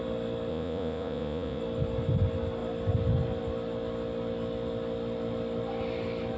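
A steady, even hum, with two short low thumps about one and a half and two and a half seconds in.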